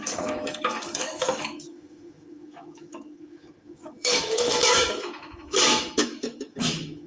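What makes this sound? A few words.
ladle and pot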